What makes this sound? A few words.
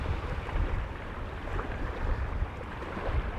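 waves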